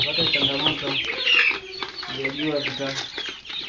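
Flock of Kuroiler chickens clucking, with many short high calls overlapping.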